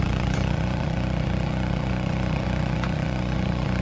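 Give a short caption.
A small loader's engine running steadily, with occasional knocks and clatters of wood.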